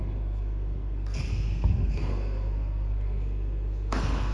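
Steady low hum and background noise of a large indoor sports hall between rallies, with one sharp hit about four seconds in.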